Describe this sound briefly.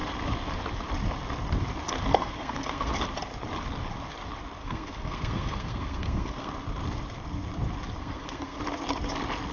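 Mountain bike riding fast over a dirt forest trail: continuous tyre rumble with the bike rattling and knocking over bumps, and wind buffeting the microphone.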